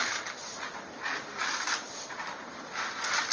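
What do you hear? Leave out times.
Cattle feeding at a trough in a cowshed: irregular rustling, crunching and shuffling of feed and hooves.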